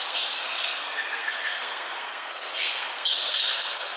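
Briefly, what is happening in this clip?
Wild birds chirping and calling in a dense outdoor chorus, with short high calls and quick trills overlapping one another without a break.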